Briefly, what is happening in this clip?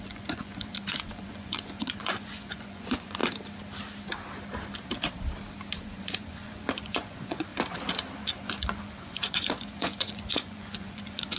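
Lego Technic plastic pieces clicking and snapping as pins and beams are pressed and fitted into place by hand: many irregular sharp clicks.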